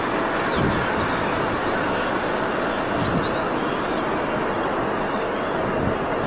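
Distant airliner jet engines running, heard as a faint steady rumble with a thin whine, while small birds chirp briefly several times over it.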